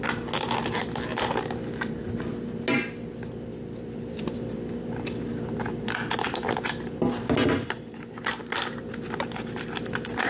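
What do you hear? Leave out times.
Paper and plastic wrappers crinkling and tearing as a Mini Brands capsule is unwrapped by hand.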